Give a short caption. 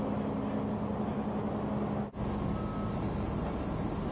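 Steady machinery din on a deepwater drilling rig, with a hum that holds one low tone.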